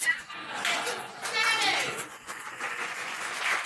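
Audience laughing and murmuring in a large hall, with one high voice rising above the crowd about one and a half seconds in.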